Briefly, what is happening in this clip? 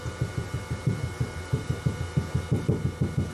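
Wooden hand rammer tamping green sand into a wooden moulding flask.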